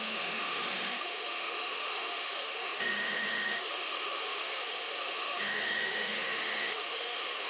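Countertop blender running at full speed, blending a milkshake: a loud steady motor whine that holds throughout, with a lower hum coming and going a few times.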